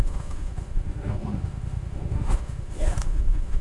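A few indistinct spoken words over a steady low rumble.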